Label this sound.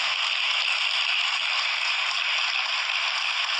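applause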